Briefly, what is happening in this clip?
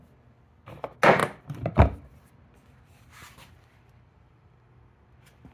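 Handling noise from a loaded plastic tool box and its hanging gear: light clicks and rustles.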